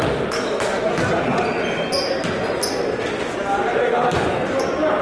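Basketball bounced a few times on a gym floor by a player at the free-throw line, the knocks echoing in the hall over crowd chatter.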